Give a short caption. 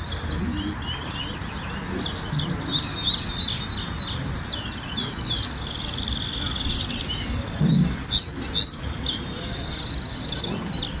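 Several caged songbirds singing at once, a continuous overlapping stream of rapid high twitters and trills.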